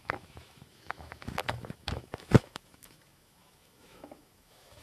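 Handling noise: a run of light clicks and knocks as objects and the hand-held camera are moved about, with the loudest knock about two and a half seconds in and another near the end.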